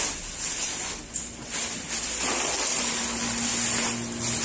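Thin plastic carrier bag and the snack packets inside it rustling and crinkling as they are handled and pulled about, in uneven bursts.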